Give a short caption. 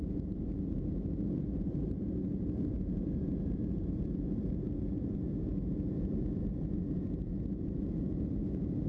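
Boeing 757-200's engines at takeoff thrust, heard inside the cabin from a window seat behind the wing: a steady low rumble through the takeoff roll and liftoff.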